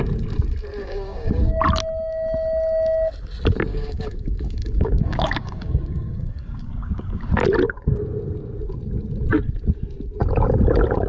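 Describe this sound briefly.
Underwater sound picked up by a camera in its housing: a muffled low rumble of moving water with scattered clicks and knocks.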